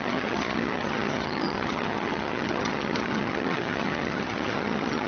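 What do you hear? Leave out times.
Mountain bike tyres rolling over a dirt-and-gravel trail.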